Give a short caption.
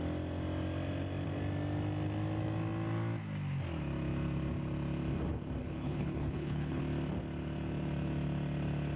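Motorcycle engine running while riding.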